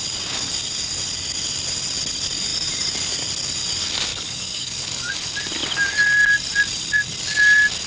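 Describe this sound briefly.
A string of short whistled notes at about the same pitch.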